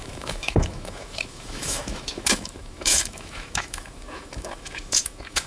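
A man's mouth noises with a mouthful of food: chewing and sputtering. There is a sharp click about half a second in, then several short breathy bursts through a covered mouth.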